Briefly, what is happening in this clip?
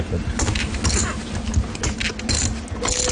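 Poker chips clicking and clattering at the table as players handle and shuffle them, in irregular runs of light clicks.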